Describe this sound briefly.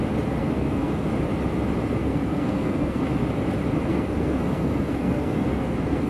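Steady cabin roar inside an Airbus A319-112 climbing after takeoff: its two CFM56 turbofan engines and the airflow over the fuselage, an even low noise with no breaks.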